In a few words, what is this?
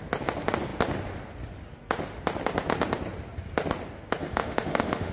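fireworks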